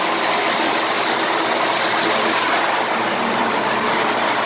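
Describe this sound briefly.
Prewar Marx tinplate toy trains running on three-rail metal track.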